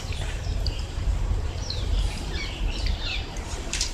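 Birds chirping over a steady low outdoor background rumble, with a brief sharp sound near the end.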